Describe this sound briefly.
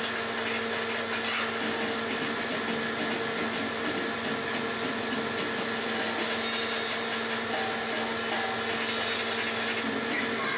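CDC nine-track tape drive running its self test: the steady whir and hum of its air pump and motors.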